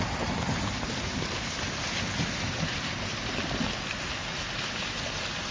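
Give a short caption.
Waterfall splashing: a steady hiss of falling water.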